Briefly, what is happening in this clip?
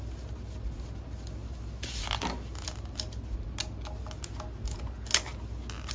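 Phillips screwdriver turning out the bracket screws that hold a glycol chiller's pump to its motor.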